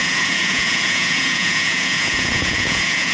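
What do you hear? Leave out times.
Band saw running with a steady whine while its blade cuts through a wooden block, with short irregular surges of cutting noise as the wood is fed and turned.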